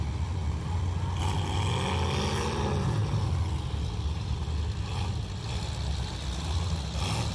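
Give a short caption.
Several demolition derby cars' engines revving hard, pitch rising and falling again and again as they push and ram each other, with a few sharp bangs of metal hitting metal.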